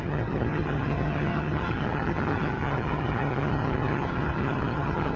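Motorcycle at highway speed: heavy wind rush on the microphone covers a faint, steady engine note.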